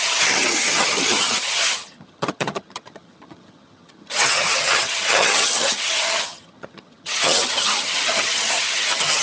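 A cut-off wheel cutting through the rusty sheet-steel floor pan of an old Jeep body, a loud hissing scream of metal being cut in three long runs that stop abruptly. In the first gap, about two seconds in, there are a few sharp knocks.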